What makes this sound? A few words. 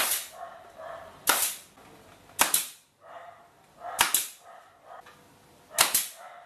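nail gun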